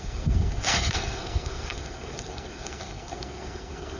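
A single shot from a Diana 34 Classic break-barrel spring-piston air rifle: one sharp crack about a second in, followed at once by a second, weaker crack and a couple of faint clicks.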